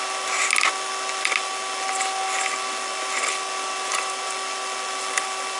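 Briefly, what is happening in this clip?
Makeup brush setting powder on the face.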